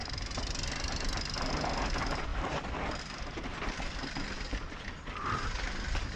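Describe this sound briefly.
YT Decoy Core 3 mountain bike rattling down a rocky dirt trail: tyres crunching over loose stone and gravel, with frequent knocks and clatter from the bike, under a steady wind rumble on the camera microphone.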